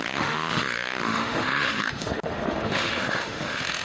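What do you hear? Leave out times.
Motocross dirt bike engines revving hard, the pitch repeatedly climbing and dropping as riders accelerate out of turns and shift, with bikes passing close by.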